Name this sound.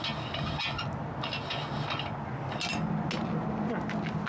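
metal lid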